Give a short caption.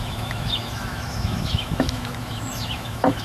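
A horse cantering on turf, its hoofbeats dull and low, with birds chirping.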